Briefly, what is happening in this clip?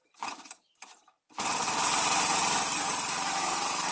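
57 cc single-cylinder four-stroke model aircraft gas engine turning a wooden propeller: it fires in several short bursts as it is started.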